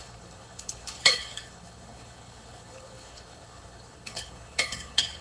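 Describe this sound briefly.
Thin slices of marinated pork frying in oil over low-to-medium heat in a pot.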